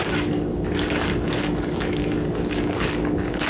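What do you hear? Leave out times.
Clear plastic bag of baby carrots crinkling and rustling as it is handled.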